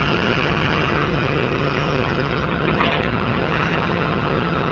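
Large truck's diesel engine idling with a steady low drone. A brief sharp sound stands out about three seconds in.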